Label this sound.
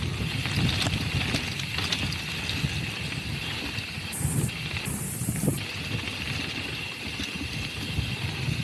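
mountain bike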